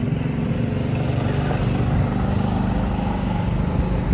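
A motor engine running steadily at an even pitch, with wind buffeting the microphone near the end.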